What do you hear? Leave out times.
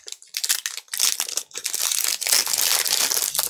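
Foil wrapper of a Panini Donruss basketball card pack being torn open and crinkled by hand.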